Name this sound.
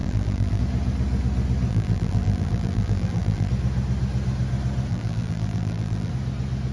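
car engine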